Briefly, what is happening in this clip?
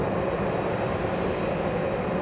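Boeing 747-400's four turbofan engines running at taxi power as the jumbo jet rolls past close by: a steady jet rush with a faint high whine held throughout.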